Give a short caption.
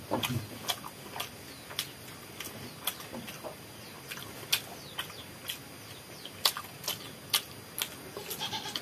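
Close-up mouth sounds of eating watery fermented rice (panta bhat) and potato bhujia by hand.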